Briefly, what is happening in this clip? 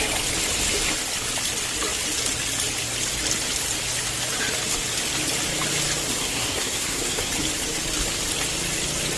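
Water of a stream flowing and trickling steadily.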